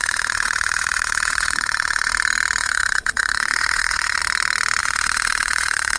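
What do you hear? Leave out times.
Tin pop-pop toy steam boat running on water: a rapid, steady putt-putt as its thin tin diaphragm, heated by a small oil-wick flame, flexes with each flash of steam and drives water out of its two pipes.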